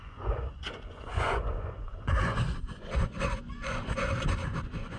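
Heavy breathing close to the microphone, mixed with scraping and rubbing of boots and gear on loose stones. Several sharp knocks, the loudest about two seconds in and twice near the end.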